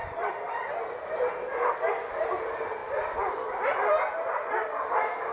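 A pack of boar-hunting dogs barking and yelping without a break, many voices overlapping, as they chase a wild boar.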